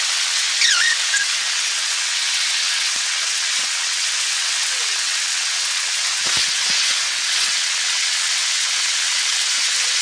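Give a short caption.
Steady rush of a river's current, an even hiss of flowing water.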